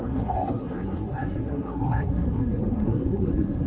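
Scattered short shouts and calls from soccer players and spectators on the field, over a steady low rumble.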